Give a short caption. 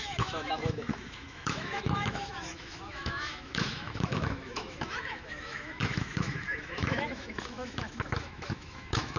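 Volleyballs being spiked and bouncing on a hard dirt court.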